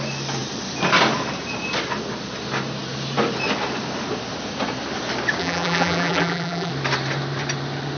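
Caterpillar excavator's diesel engine running steadily while scrap metal clanks and bangs as it is dropped into a steel dump-truck box. A series of sharp metal knocks, the loudest about a second in.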